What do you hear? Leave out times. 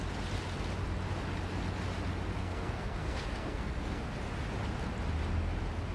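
A wooden river water taxi's engine running with a steady low drone, over the churn and splash of river water around the hull.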